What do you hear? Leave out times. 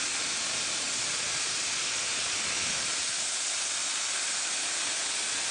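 Steam hissing steadily and loudly from the green streamlined C38-class Pacific steam locomotive 3801, standing at the platform and venting clouds of steam before departure.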